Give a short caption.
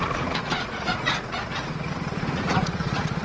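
A motor vehicle engine idling close by.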